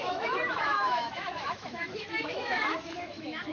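Children's voices talking and calling out over one another.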